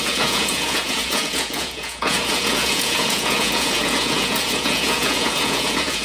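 Food processor motor running with its blade chopping blanched almonds in a small bowl insert, the hard nuts rattling around the bowl. It is pulsed: it cuts out briefly about two seconds in and then runs again.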